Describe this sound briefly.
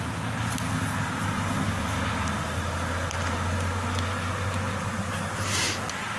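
A steady low engine-like hum, as from a motor vehicle running nearby.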